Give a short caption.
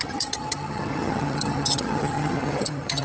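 Scattered light metal-on-metal clicks as a long tool works the bolts drawing the steel rear head of a hydraulic cylinder into place. A steady low hum runs underneath.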